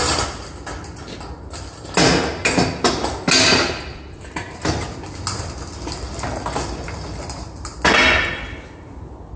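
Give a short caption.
Homemade RC lawn mower chassis with wheel-hub electric motors: the motors whir in spurts as it drives and flexes on concrete.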